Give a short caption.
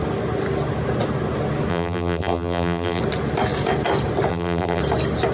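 Close-up eating of fried chicken by hand: chewing and mouth sounds.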